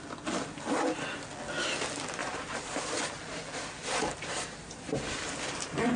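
A leather motorcycle sport boot being pulled on and fastened: rustling and rubbing of leather, a zip drawn about a second in, and a few short sharp clicks and knocks near the end.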